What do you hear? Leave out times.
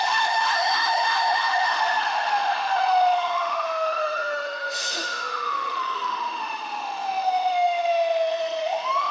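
Sirens of Burbank Fire Department's Engine 11 and Rescue 11 ambulance responding to a call. Two or more sirens wail together, their rising and falling tones crossing one another.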